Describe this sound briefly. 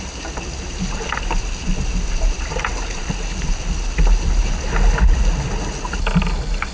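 Wind buffeting the microphone and choppy sea water washing against a small open wooden boat, with scattered sharp knocks from the boat and its gear.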